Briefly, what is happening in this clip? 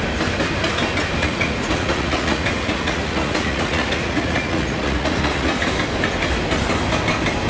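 Freight cars rolling past on steel wheels: a steady rush of wheel and rail noise with clickety-clack over the rail joints.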